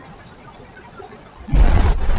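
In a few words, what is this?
clicks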